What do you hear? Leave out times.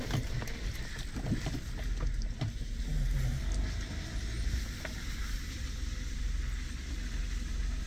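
Pickup truck being driven slowly over rough grassy ground, heard from inside the cab: a steady low rumble of engine and tyres with small knocks and jolts.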